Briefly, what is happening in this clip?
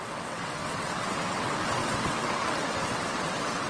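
F-15 Eagle jet engines idling, a steady rushing hiss with no distinct pitch.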